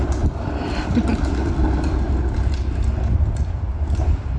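Hard plastic wheels of a child's ride-on toy car rolling over rough, cracked asphalt: a steady rumble.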